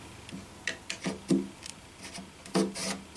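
Thin drill bit in a small hand drill twisted by hand into a guitar fretboard, scraping against the wood in a few short strokes, in two groups about a second apart.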